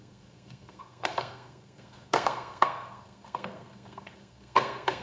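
Handling noise from a Black+Decker Quiet Blender's plastic motor base as its power cord is unwound: a few sharp plastic knocks and rattles, the loudest about two seconds in and again near the end.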